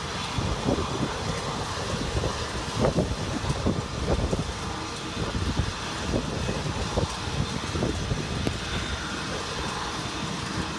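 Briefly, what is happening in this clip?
Steady jet aircraft noise with a constant whine over it, mixed with irregular low gusts of wind buffeting the microphone.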